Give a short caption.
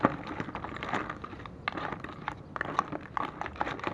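Freshwater snail shells clattering against each other and a plastic basin as a spoon stirs them, a quick, irregular run of clicks and knocks.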